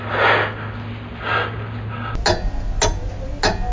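Wall clock ticking: sharp, evenly spaced ticks, a little under two a second, starting about halfway through. Before the ticks, soft breathing.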